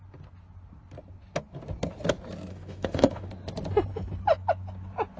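Scattered clicks and clacks of hands working the combination lock on a plastic locking medicine box and handling the box. A few short squeaks come about three and a half to four and a half seconds in.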